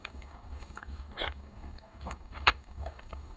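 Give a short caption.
Small plastic jelly cups being peeled open and handled, making scattered crinkles and a few sharp clicks, with soft mouth sounds of jelly being eaten. A low hum runs underneath.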